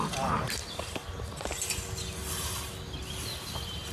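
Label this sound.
dog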